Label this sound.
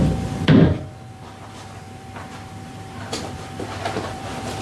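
sliding door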